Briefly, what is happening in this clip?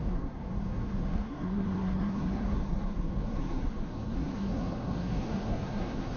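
Yamaha 50 hp outboard motor running the boat at speed.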